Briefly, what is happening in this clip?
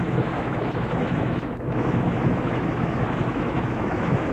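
Boat engine running steadily at one pitch.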